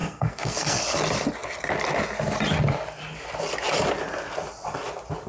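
Rustling and light clicks of packaging and cosmetic products being handled and picked out of a box.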